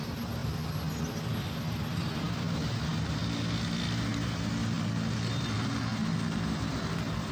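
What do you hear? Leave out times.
Steady hum of road traffic on an elevated highway.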